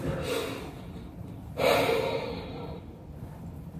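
A person's sharp breath out, like a sigh or snort, about two seconds in, fading over about a second, with fainter breathing before it.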